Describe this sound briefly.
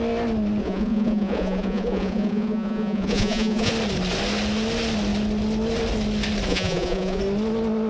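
Skoda Fabia Super1600 rallycross car's engine heard from inside the cockpit, revving hard and repeatedly climbing and dropping in pitch as the driver shifts up under acceleration and down for corners.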